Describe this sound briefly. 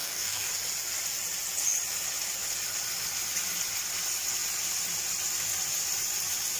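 Steady, even hiss, strongest in the high range.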